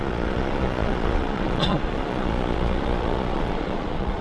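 Steady road and engine noise inside a moving car's cabin: a low rumble with tyre hiss. A brief click about two seconds in.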